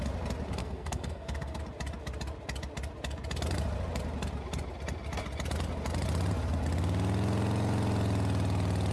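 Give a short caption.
Motorcycle engine running at low speed.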